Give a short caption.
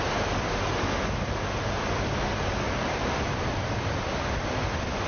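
Steady rushing of wind and churning wake water behind a moving cruise ship, with a faint low hum underneath.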